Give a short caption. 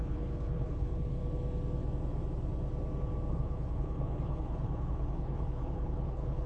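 Forestry bucket truck's engine and hydraulics running as the boom is worked from the bucket.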